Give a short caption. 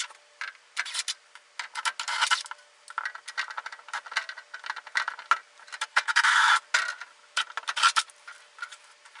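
Irregular metallic clinks, scrapes and rattles as screws are backed out of the CR-10S Pro 3D printer's sheet-metal cover with a cordless drill-driver and the loose screws and panel are handled.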